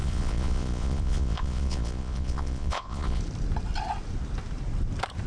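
Wind buffeting the microphone in a steady low rumble, with three sharp clicks a second or two apart.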